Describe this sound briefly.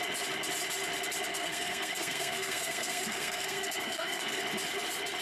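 Small drum concrete mixer running steadily, its motor humming as the turning drum mixes mortar of sand, water and cement.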